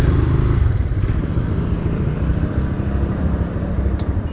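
Motorcycle engine running while riding, with road and wind noise. The sound drops off as the bike slows to a stop near the end.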